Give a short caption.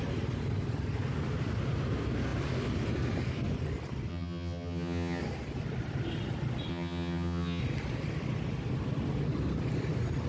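Steady hum of motor-scooter traffic riding past close by, many small engines running at once.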